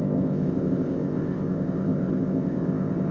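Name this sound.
subway train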